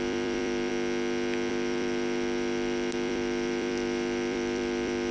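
Low, steady electrical hum of a neon sign, several tones held together, with a single sharp click about two and a half seconds in.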